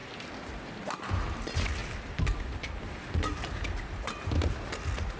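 Badminton rally: about five sharp racket strikes on the shuttlecock, roughly one a second, with the players' footsteps thudding on the court between them.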